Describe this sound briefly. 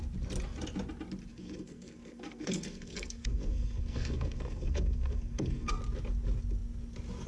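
Hands handling a furnace pressure switch and its wire harness: wires rustling and plastic parts clicking and knocking as the switch is worked into place, over a faint steady hum.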